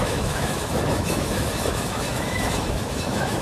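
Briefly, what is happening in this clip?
Narrow-gauge heritage train rolling along, heard from inside an open-sided passenger car: a steady rumble of wheels on rail, with frequent small clicks and knocks from the track.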